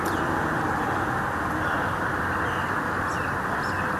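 Steady outdoor background hiss with a few faint, short, high bird chirps scattered through it.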